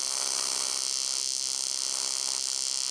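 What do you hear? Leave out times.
AC TIG welding arc on aluminum from a Longevity Tigweld 200SX, a steady buzzing hiss held without a break while a weld bead is laid with filler rod.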